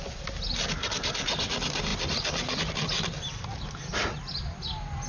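A sheet of emery paper being torn, a quick crackling run of rips lasting a couple of seconds, then one more sharp rustle.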